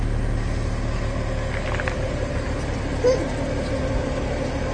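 Car engine running at low speed as the car rolls slowly, a steady low rumble.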